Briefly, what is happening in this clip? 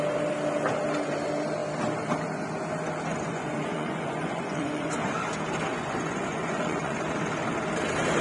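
Heavy machinery diesel engine running steadily.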